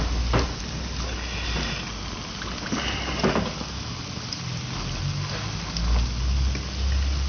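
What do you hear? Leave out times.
Corn-flour empanadas frying in hot oil in a pan, a steady sizzle, with several sharp clinks of metal forks against the pan as they are turned.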